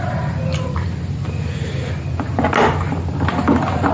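Cooked mangrove clam shells clicking against each other and the plastic container as they are handled and picked through. There is one sharp click about two-thirds of the way in, then a few lighter taps.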